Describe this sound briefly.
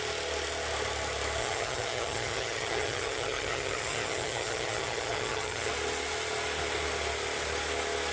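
Battery reciprocating saw with a 12-inch Diablo blade cutting the crown (the winding end-turns) off an electric motor stator.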